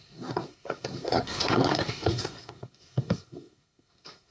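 Light handling knocks and taps: plastic toy pony figures being moved and set down on a wooden desk, a scattering of short clicks, the loudest a little under two seconds in.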